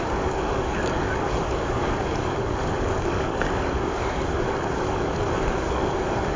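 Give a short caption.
Steady rolling noise of a bicycle being ridden along a paved trail.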